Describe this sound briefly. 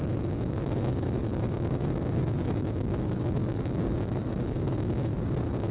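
Steady low rumbling noise with a hiss above it, unchanging throughout.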